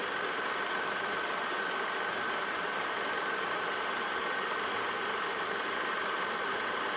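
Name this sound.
film soundtrack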